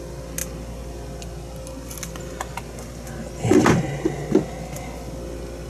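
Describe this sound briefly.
A ketchup squeeze bottle being squeezed out onto bread, giving a few faint clicks and spurts.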